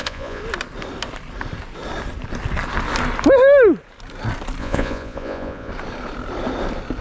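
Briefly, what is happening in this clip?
Mountain bike rolling along a dirt singletrack: tyres on the dirt and a steady rattle of the bike's chain and frame, with many small clicks and knocks over roots and stones.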